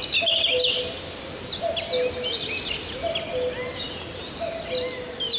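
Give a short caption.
Spring woodland bird chorus of high twittering songs.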